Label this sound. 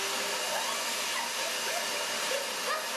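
shop vacuum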